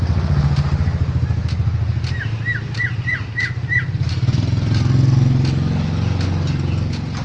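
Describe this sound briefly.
Greater green leafbird (cucak ijo) calling in short, sharp falling chirps.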